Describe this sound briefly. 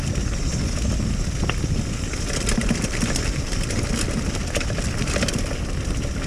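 Cross-country mountain bike rolling fast over a loose, stony trail: a steady low rumble of wind on the microphone and tyres on gravel, with frequent quick clatter and knocks as the bike jolts over stones.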